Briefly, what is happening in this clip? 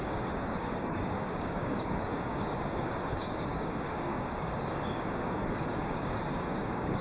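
Many short, high chirps from several small songbirds, scattered throughout over a steady background hiss of outdoor noise.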